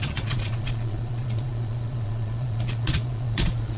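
Computer keyboard keys tapped in a quick run near the start, then a few scattered clicks, with two sharper clicks about three seconds in, over a steady low hum.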